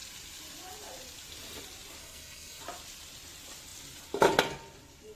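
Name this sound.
frying food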